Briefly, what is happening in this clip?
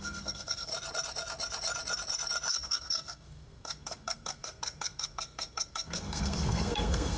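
A wooden paddle slaps a lump of stoneware clay a few sharp times.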